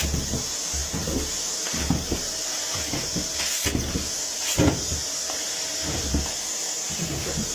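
Vacuum cleaner running, its hose end sucking at a towel and socks: a steady high hiss of rushing air with irregular low bumps and a few sharp clicks as the nozzle grabs and lets go of the fabric.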